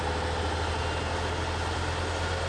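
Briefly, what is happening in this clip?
M8 High-Speed Tractor's Continental AOS-895-3 six-cylinder air-cooled petrol engine running as the tracked vehicle drives, a steady low engine note with a higher whine that wavers up and down.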